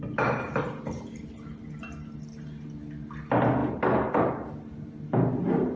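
Water poured from ceramic mugs into glass dishes of white glue, with about half a dozen sharp clinks and knocks of the mugs against the glass dishes and the glass tabletop, the loudest in a cluster about three and a half seconds in.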